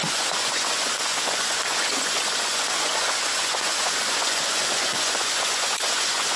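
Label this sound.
rain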